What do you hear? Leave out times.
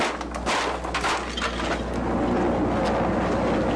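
A steady engine drone.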